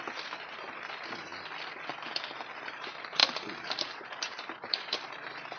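Pliers working the cotter pin in the front hub nut of a 2003 Ford F-150 as it is straightened, giving a handful of sharp metal clicks in the second half over a steady hiss.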